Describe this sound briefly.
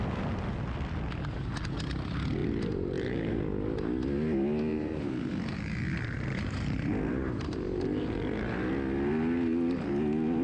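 2019 Yamaha YZ250F four-stroke single-cylinder engine revving up and falling back several times as the rider works the throttle and gears, with wind rush over the helmet-mounted camera. Light clicking from the camera's unlatched back case rattles over it.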